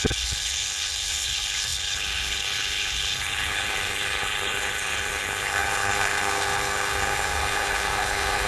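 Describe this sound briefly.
AC TIG welding arc on aluminium, a loud steady buzz.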